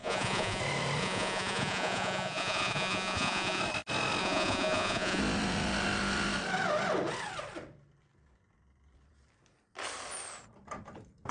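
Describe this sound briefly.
Corded electric drill driving a hole saw cutter through a wooden board to cut out a round wheel.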